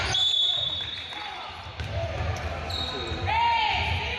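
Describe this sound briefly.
Basketball dribbling and bouncing on a hardwood gym floor, with players and spectators calling out in an echoing hall. A short, high referee's whistle sounds a few times.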